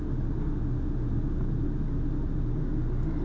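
Steady low hum and rumble of background noise on the recording, with a constant electrical-sounding hum underneath.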